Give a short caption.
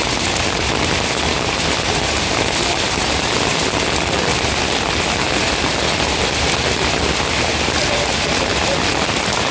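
Heavy summer rain shower pelting down on wet stone paving.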